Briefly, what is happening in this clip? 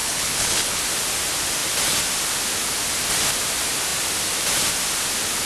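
Loud, steady hiss of static noise covering the sound track.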